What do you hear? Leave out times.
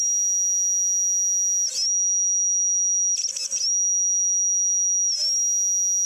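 CNC mill cutting an aluminium block with a quarter-inch end mill.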